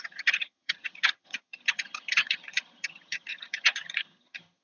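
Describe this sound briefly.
Typing on a computer keyboard.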